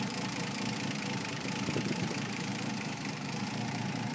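Bentley 4¼ Litre straight-six engine ticking over at a steady idle.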